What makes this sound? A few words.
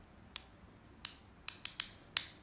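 tapping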